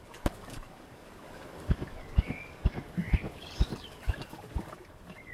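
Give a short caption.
Jungle bird calls.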